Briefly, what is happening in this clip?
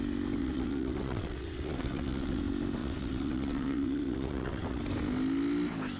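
Yamaha supermoto motorcycle engine under way, revved up and down again and again as the bike is lifted into a wheelie.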